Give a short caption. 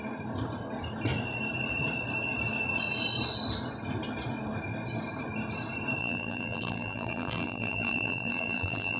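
Passenger train coach running slowly into a station.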